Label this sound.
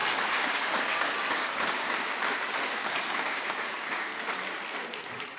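crowd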